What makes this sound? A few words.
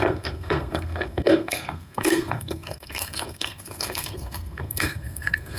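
clay eating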